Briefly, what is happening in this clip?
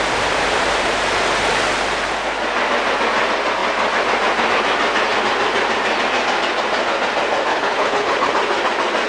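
Steam train passing.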